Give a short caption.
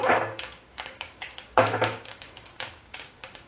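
Mustard seeds popping and crackling in hot oil, with chana dal and urad dal in the pan.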